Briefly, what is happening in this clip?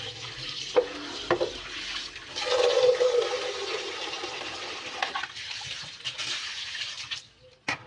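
Washing up at a sink: water from a tap splashing over a metal steamer pot, with knocks and clatter of pots and pans.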